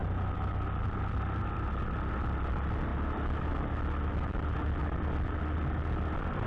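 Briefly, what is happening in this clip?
Motorcycle running at road speed, its engine note under a loud, steady rushing noise on the microphone.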